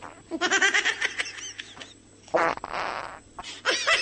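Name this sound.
monkey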